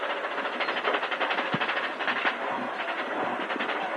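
Rally car driven at speed on a hillclimb, heard from inside the cabin: steady engine and road noise with a fast pulsing rattle about a second in.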